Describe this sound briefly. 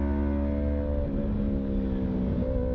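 Yamaha YZF-R3's parallel-twin engine running under way.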